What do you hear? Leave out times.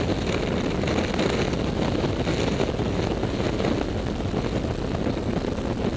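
Can-Am ATV's V-twin engine running steadily, with wind on the microphone.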